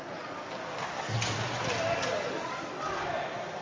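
Ice hockey game sound in an indoor rink: faint distant voices of players and spectators over a steady background, with a couple of light clicks of stick or puck about a third and half way through.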